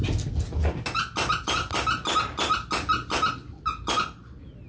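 A dog toy's squeaker squeaking about a dozen times in quick succession, roughly three squeaks a second, as a small Morkie puppy chomps on the plush toy. The squeaking stops about four seconds in.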